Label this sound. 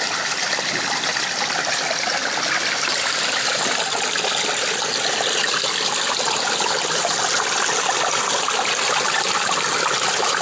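running water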